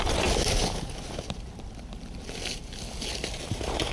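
Rustling and scuffing in dry leaf litter with a few knocks as a largemouth bass is hauled up the bank and grabbed, loudest in about the first second and then quieter.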